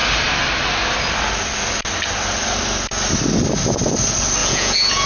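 Regional train heard from inside the carriage, running on the rails and braking as it comes into a small halt. About a second in a steady high hiss joins the running noise. A burst of rattling comes about three and a half seconds in, and brief high wheel squeals near the end.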